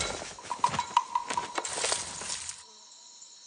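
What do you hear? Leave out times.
Advert soundtrack in a jungle scene: a single sharp crack.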